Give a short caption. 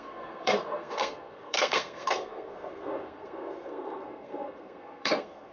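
Old metal frying pans being unstacked and set down on a wooden table: irregular clanks and knocks as the pans strike each other and the boards, with scraping between them and a short metallic ring after some strikes.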